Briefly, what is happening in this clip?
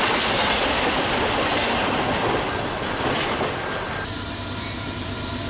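Intermodal freight train rolling past.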